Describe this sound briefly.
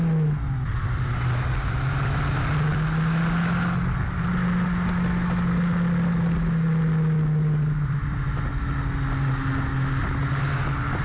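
Exhaust of an MK5 VW Jetta's 2.5 L five-cylinder engine, with the rear muffler deleted and Monza dual tips with built-in resonators fitted, running with a deep note that rises and falls as the engine speeds up and slows.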